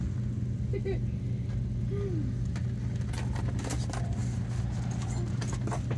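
Plastic blister packs clicking and rattling against metal pegboard hooks as they are handled and lifted off, a few short sharp clicks with the sharpest near the end, over a steady low store hum.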